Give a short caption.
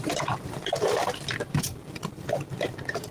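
Soft, crunchy gym chalk hearts and blocks crushed and crumbled between bare hands.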